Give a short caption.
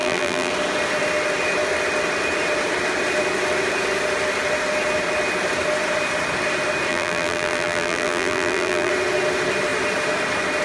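Steady machine noise: a constant hiss with a few steady whining tones that hold level throughout.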